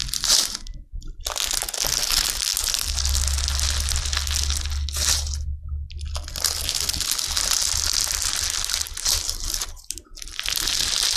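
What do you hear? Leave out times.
Crunchy bingsu slime being squished, its beads giving a dense, continuous crackling crunch broken by a few brief pauses.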